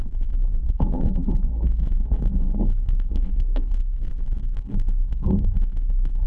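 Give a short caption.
Muffled low rumble with many small knocks and thuds, picked up through a GoPro's sealed waterproof housing as it is jostled and buffeted.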